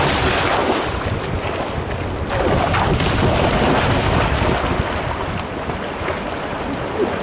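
Splashing of a person swimming hard through a fast river, over the steady rush of the current and wind buffeting the microphone. The splashing is loudest at the start and comes again about two and a half seconds in.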